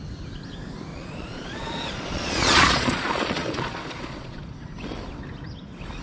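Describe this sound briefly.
Radio-controlled drag car making a run past the camera.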